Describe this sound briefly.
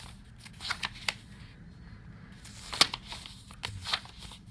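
Pages of a small, thick paperback book being leafed through by hand: a scattering of short papery page flicks at uneven intervals.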